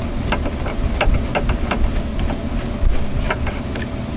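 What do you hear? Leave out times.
Hand screwdriver turning out Torx screws on a truck's hood latch: a run of irregular light clicks and ticks from the driver and the plastic around it.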